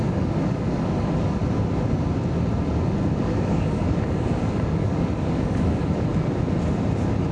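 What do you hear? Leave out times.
Steady cabin noise inside an Airbus A320-214 in flight: a constant low rush of airflow and engine hum, with a few faint steady tones over it.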